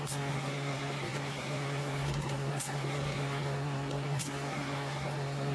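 TIG welder running as a steel bolt is welded onto the end of a shift lever: a steady hum under a hiss, with a few sharp clicks.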